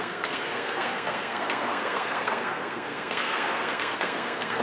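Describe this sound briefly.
Ice hockey play heard from the stands: skates scraping the ice over a steady hiss of rink noise, with sharp clacks of sticks and puck a few times.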